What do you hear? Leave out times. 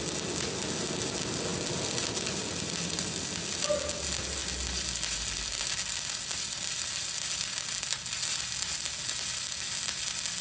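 Stick-welding arc burning steadily on a 7018 electrode run uphill: a continuous crackling sizzle.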